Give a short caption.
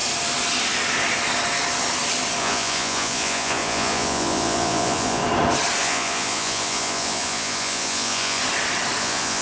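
CNC plasma cutter torch cutting 1.8 mm stainless steel sheet: the plasma arc gives a steady loud hiss with a faint steady tone under it. The hiss breaks off briefly a few times, as the arc stops between cuts and restarts.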